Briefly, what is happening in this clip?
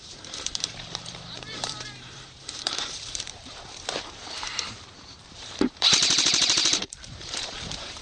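Airsoft rifles firing rapid full-auto bursts of rattling shots.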